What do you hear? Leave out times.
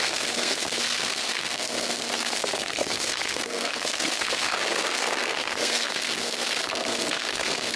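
Vacuum cleaner running over a rug strewn with crunchy dirt: the grit crackles and pops densely as it is sucked up, over the steady hum of the motor.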